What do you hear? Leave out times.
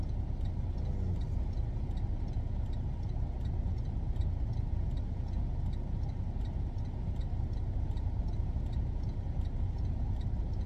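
Semi truck's diesel engine running with a steady low rumble, heard from inside the cab while the driver maneuvers to put the trailer in.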